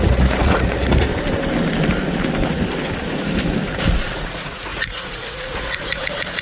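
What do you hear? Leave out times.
Mountain bike ridden along a dirt and leaf-strewn trail: wind buffeting the microphone, with the bike rattling and clicking over bumps. A faint whine rises and falls in pitch with speed.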